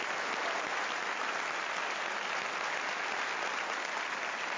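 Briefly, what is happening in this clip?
A large seated audience applauding, with dense, steady clapping.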